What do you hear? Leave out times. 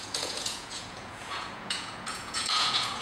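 Small plastic toys clattering and knocking on a wooden floor as a parrot pushes them about.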